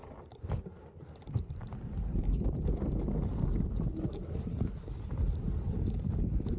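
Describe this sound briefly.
Full-suspension mountain bike riding down a dirt trail covered in dry leaves, with scattered clicks and knocks from the bike rattling over the ground.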